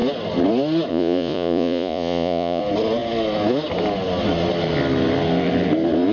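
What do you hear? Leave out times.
Honda CR250 two-stroke single-cylinder motocross engine heard from on board the bike, revving up and down over and over as the rider works the throttle around the track, its pitch rising and falling continually.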